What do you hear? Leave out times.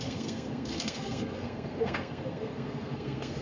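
Short bursts of arc-welding crackle and hiss as steel grill bars are tack-welded.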